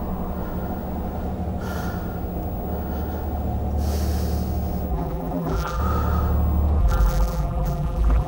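A man breathing heavily, a loud breath every two seconds or so, over a steady low hum that grows louder about halfway through.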